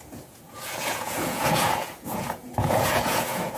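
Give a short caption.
A hand kneading flour into wet yeast dough in a plastic basin, making irregular soft rubbing and scraping sounds as the dough comes together.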